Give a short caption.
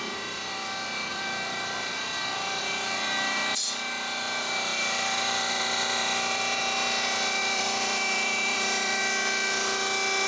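DoAll TF-14 metal-cutting band saw running, its blade sawing through rectangular steel tube with a steady whine and rasp.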